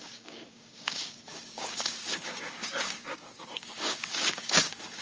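Akita puppy nuzzling and mouthing its plush toy right at the microphone: scratchy rustles and clicks of fur, mouth and paws, growing busier after about a second, with a sharp click about four and a half seconds in.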